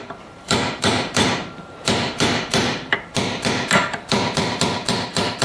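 Hammer tapping a pin punch to seat a new Welch plug in a Tecumseh carburetor: a steady run of light metal taps, about three a second, with two short pauses. The taps flatten the plug so that it expands and tightens itself in its hole.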